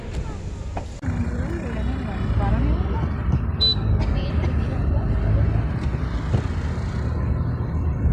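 A voice briefly at the start, then from about a second in a steady low rumble of a car driving, heard from inside the cabin.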